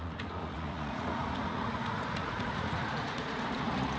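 A door clicks open at the start, then steady outdoor background noise with a low rumble of distant road traffic.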